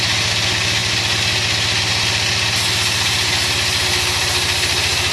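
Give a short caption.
Band sawmill running steadily as its blade cuts a slab off a teak log: a constant low motor drone under the hiss of the cut.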